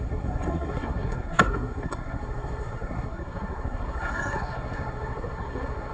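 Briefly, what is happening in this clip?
Dirt bike engine running steadily.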